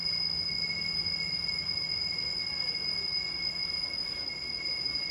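Steady high-pitched whine holding two constant tones, over a low hum and background noise. The hum fades out about three and a half seconds in.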